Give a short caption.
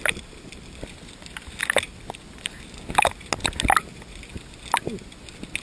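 Underwater ambience picked up by a submerged camera.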